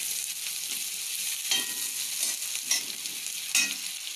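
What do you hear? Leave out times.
Chopped onion frying in hot oil in an aluminium kadai, sizzling steadily, while a spatula stirs and scrapes it with frequent clicks and taps against the pan.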